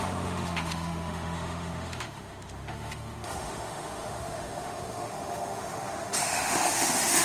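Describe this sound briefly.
Toyota Tacoma pickup's engine running at low revs as it crawls off-road through mud and over rocks, the revs rising and falling.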